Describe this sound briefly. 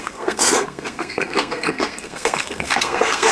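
Close-miked chewing of a mouthful of napa cabbage kimchi and rice.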